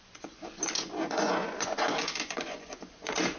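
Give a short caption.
Irregular plastic clicks and rustling from a car laptop power adapter and its cable being handled.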